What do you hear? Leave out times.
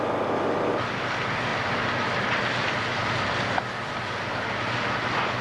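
Fire apparatus engines running steadily with a constant hum.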